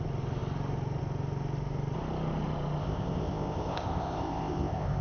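Suzuki Raider 150 carburetted motorcycle engine running while riding, with wind on the microphone. The engine note climbs a little about two seconds in and drops near the end as the bike eases off for a turn.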